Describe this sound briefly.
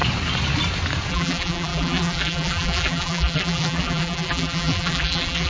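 Outdoor ambience: a steady low rumble with scattered faint ticks from light rain, and a bird chirping softly now and then.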